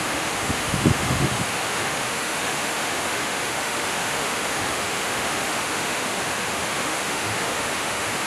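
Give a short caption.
Waterfall crashing into a rocky plunge pool: a steady, even roar of falling water.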